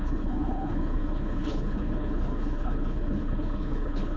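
Mercedes-Benz Citaro facelift city bus engine idling steadily while the bus stands still.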